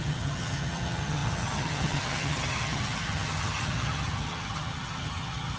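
Steady rushing noise of a night thunderstorm: rain hiss over a low, unsteady rumble of wind on the microphone, easing slowly over the last few seconds.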